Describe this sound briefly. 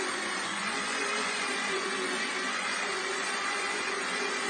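Electric orbital sander switched on and running steadily as it sands a wooden door, with a steady hum and a higher whine.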